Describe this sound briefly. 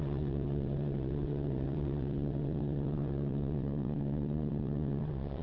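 Freightliner Classic XL semi truck's diesel engine pulling under way.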